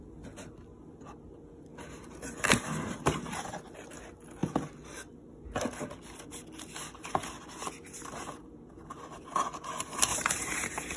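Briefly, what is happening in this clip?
A cardboard shipping box being handled and opened by hand: scattered knocks and clicks against the table, cutting and tearing at the box, and scraping and rustling of cardboard and honeycomb paper packing.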